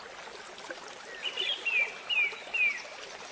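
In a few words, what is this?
songbird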